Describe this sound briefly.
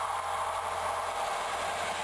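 Regional passenger train approaching on the track with a steady drone.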